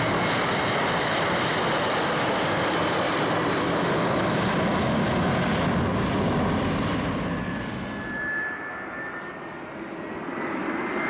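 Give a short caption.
Boeing 737-800's CFM56-7B turbofans spooling up to takeoff thrust for the takeoff roll: a rising whine that settles into a steady high tone over loud jet noise.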